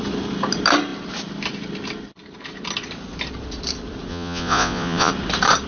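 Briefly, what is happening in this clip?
Metal tools and small steel parts clinking and tapping irregularly as a miniature locomotive tender's steel chassis is unbolted and stripped, over a steady low hum.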